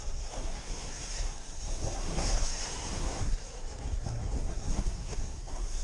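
Snowboard sliding and carving over snow, a steady hiss and scrape with occasional knocks as the board goes over bumps, under heavy wind rumble on the microphone.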